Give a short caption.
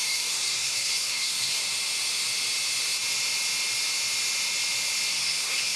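Turbojet of an Aermacchi MB-339 PAN jet trainer running on the ground: a loud, steady jet whine with high whistling tones over a hiss.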